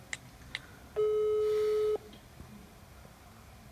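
Three quick taps on a mobile phone's screen, then, about a second in, one ringback tone of about a second as an outgoing phone call rings.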